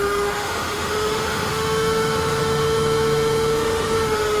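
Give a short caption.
Tata 3525.TK tipper truck's diesel engine running steadily under load while it drives the hydraulic hoist that tips the body and dumps sand.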